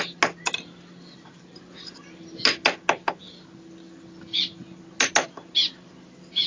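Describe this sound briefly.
Steel mason's trowel clinking and tapping against fired bricks and mortar as they are set, in several short bursts of sharp strikes, over a faint steady hum.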